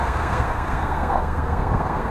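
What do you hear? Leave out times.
Dodge van driving along a flooded road strewn with hailstones: a steady hiss of tyres through water and slush over a low rumble of engine and road.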